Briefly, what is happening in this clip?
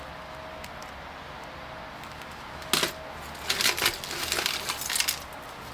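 Small pieces of mixed metal dross and slag clinking and rattling together as they are handled, in four short bursts of clatter over a steady low hum.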